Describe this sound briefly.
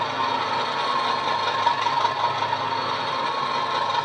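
Sampled Class 50 diesel engine (English Electric 16-cylinder) idling steadily, played by a LokSound 5 DCC sound decoder through a model locomotive's small speaker during its long cold start sequence.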